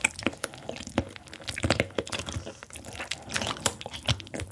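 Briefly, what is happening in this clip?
Close-miked biting and chewing of whole raw abalone: crisp, crunchy bites mixed with wet chewing and mouth sounds.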